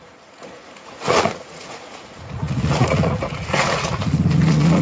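Plastic bag wrapping crinkling as it is pulled off a cardboard box, in short bursts. From about halfway a low engine drone comes in and grows steadily louder.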